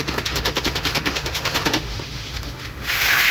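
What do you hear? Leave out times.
Scrub brush working over a wet, soapy rug: a dense run of quick, scratchy crackles.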